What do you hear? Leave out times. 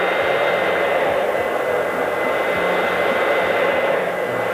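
Handheld hair dryer running steadily while blow-drying freshly cut hair: an even rush of air with a steady high whine.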